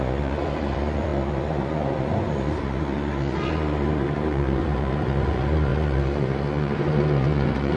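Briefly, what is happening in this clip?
Jet warplanes flying high overhead: a steady, unbroken low rumble.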